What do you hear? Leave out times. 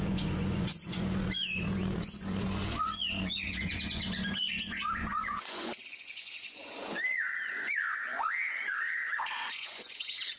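White-rumped shama (murai batu) singing a fast, varied run of whistles, sweeping glides and short trills.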